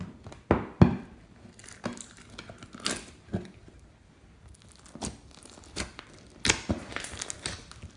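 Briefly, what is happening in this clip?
Slime loaded with beads, glitter and sequins being squeezed, stretched and kneaded by hand: irregular sticky clicks and crackles, with a few brief lulls.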